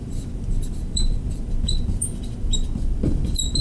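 Marker writing on a glass lightboard: a run of short, high squeaks with soft strokes between them, starting about a second in.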